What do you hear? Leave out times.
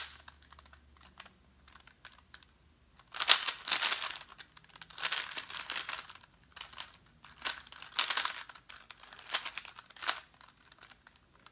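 Plastic 3x3 Rubik's Cube being turned fast.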